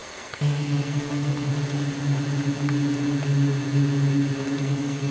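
A faint hiss, then, suddenly under half a second in, a steady low humming drone starts: one held pitch with overtones, like a voice humming or chanting a single sustained note.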